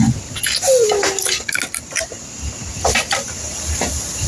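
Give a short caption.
Crab shells being cracked and picked apart by hand while eating: scattered sharp clicks and snaps.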